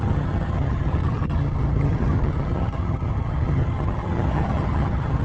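Steady wind rush and road noise heard from a Honda Click scooter riding at highway speed, a dense low rumble with no clear engine note standing out.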